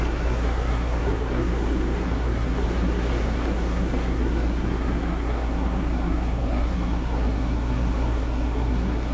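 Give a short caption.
Gas-engine pressure washer running steadily under load, with a hiss of water spraying over it.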